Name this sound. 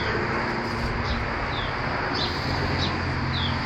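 bird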